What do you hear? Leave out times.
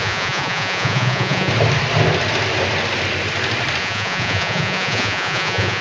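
H0-scale model freight train, a model Vectron electric locomotive hauling tank wagons, running fast over the layout's track: a steady rattling hiss of metal wheels on rail with a low motor hum underneath.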